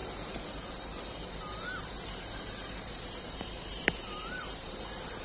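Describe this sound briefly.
A steady high insect drone with small birds calling over it.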